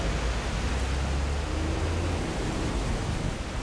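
Steady loud hiss over a fluctuating low rumble.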